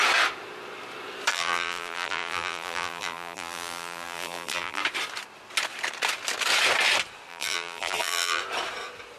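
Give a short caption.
A wire cooking rack and a metal baking sheet clinking and clattering, with aluminium foil crinkling, in irregular bursts as the foil-wrapped ribs are handled.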